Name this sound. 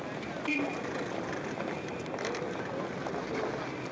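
street ambience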